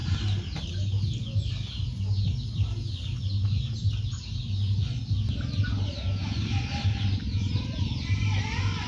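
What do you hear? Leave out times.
Chickens cheeping and clucking without pause in the background, many short falling chirps overlapping, over a steady low hum.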